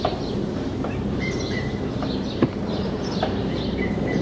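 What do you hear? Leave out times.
Small birds chirping over and over in short high calls, over a steady low hum, with a few sharp clicks.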